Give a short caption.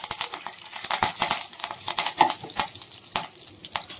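Mustard seeds crackling and popping in hot oil with cumin, dried red chillies and curry leaves sizzling, as a spoon stirs them in a small stainless steel pan: a South Indian tempering.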